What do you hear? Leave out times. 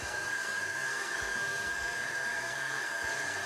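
Electric stand mixer beating cream with a wire whisk in a steel bowl.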